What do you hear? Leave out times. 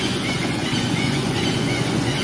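Steady outdoor background noise with many faint, short, high chirping calls repeating throughout.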